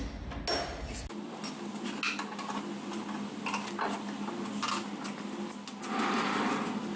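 Metal clanks and clinks of a spanner on the bolts and the hinged top arm of a lathe steady rest being loosened and swung open, half a dozen separate sharp knocks. A low hum cuts off about a second in, and near the end there is a short rustle of a nylon lifting sling being wrapped around the steel barrel.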